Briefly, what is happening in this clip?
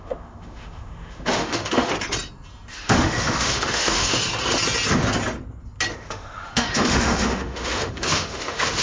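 Scrap metal being shifted and dropped into a truck bed.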